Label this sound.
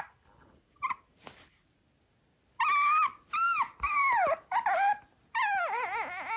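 puppy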